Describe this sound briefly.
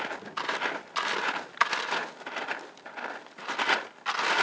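A kitten digging and scratching in pellet cat litter in a plastic tray.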